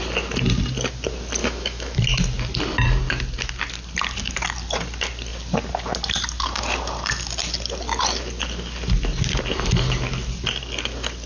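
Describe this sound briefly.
Close-miked chewing and biting of crispy fried food and tteokbokki, with crunchy crackles and many small sharp clicks among steady chewing.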